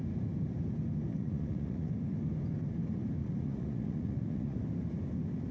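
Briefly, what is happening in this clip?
Airliner cabin noise during the climb after takeoff.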